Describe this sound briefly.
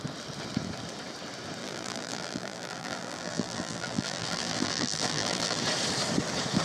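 Hudswell Clarke 0-6-0ST saddle tank steam locomotive working with a train of coaches, its exhaust and wheels clacking over rail joints building to a loud, steady passing noise.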